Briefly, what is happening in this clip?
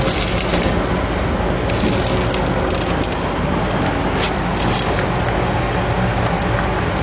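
Hatch green chiles being laid on a hot grill's metal grate: short hisses and sizzles over a steady low hum.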